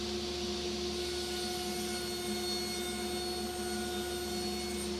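Table saw motor running at full speed with a steady whine while a plywood panel is fed across the table through the blade.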